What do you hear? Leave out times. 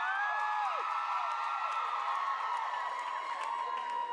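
Audience of fans cheering and screaming, many high-pitched voices holding long shrieks at once.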